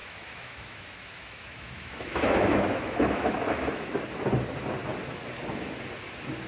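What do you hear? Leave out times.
Heavy thunderstorm rain falling steadily.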